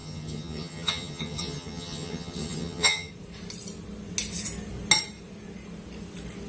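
Metal fork and spoon scraping and clinking against a glass bowl as noodles are stirred and mixed, with sharp clinks about a second in, near three seconds, and a few more between four and five seconds.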